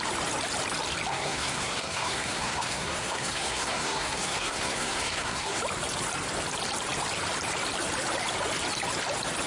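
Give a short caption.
Running water of a stream, a steady even rush of flowing water.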